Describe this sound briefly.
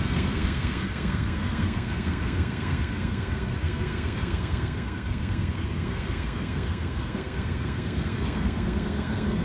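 Freight train cars (tank cars, covered hoppers and boxcars) rolling steadily past: a continuous low rumble of steel wheels on rail with scattered clacks over the rail joints.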